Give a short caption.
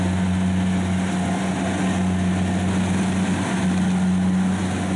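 Kubota combine harvester's diesel engine running steadily with a low, even hum.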